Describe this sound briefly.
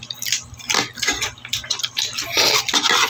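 A person chewing and crunching food close to the microphone, with wet mouth clicks and smacks: eating lechon with cucumber and lettuce.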